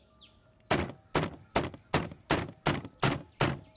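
Cleaver chopping through a deep-fried crispy pork belly roll onto a wooden chopping block: nine sharp chops at an even pace of about two and a half a second, starting about a second in.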